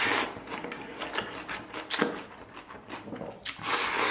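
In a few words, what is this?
slurping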